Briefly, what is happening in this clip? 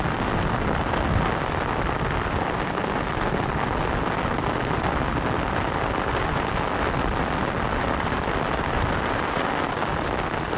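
Steady rain falling on an umbrella overhead and on waterlogged ground, an even hiss with a low rumble underneath.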